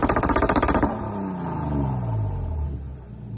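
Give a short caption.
2022 Toyota Tundra's twin-turbo V6 exhaust revved: the pitch climbs quickly and drops back.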